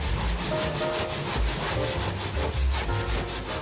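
Hands working wet wheat-flour dough in a plastic bowl: a fast, steady run of rubbing and squishing strokes as flour and water are mixed into dough.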